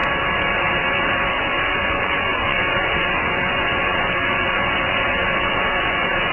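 Steady electrical hum and hiss with a few faint constant tones, unchanging throughout; no ball strikes are heard.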